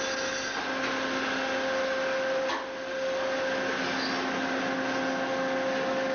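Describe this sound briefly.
Fish-processing machinery aboard a fishing vessel running steadily: a constant mechanical din with a steady hum.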